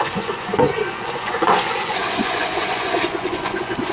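Thin aluminium foil shielding crinkling and rustling as it is peeled off a 2.5-inch hard drive by hand, with many small crackles and one sharper click a little under a second in.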